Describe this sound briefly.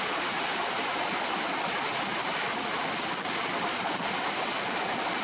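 Steady wind rushing over the microphone of a shoulder-mounted camera on a moving scooter.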